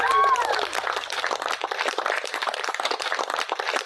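Wedding guests clapping with a cheer or two at the start. The applause thins out and gets quieter.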